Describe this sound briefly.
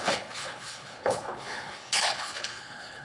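Scattered handling noises as the camera is picked up and moved: light knocks, clicks and rustles.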